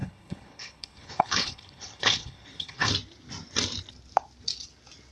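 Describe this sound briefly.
Hands kneading a stiff flour-and-water dough on a work surface.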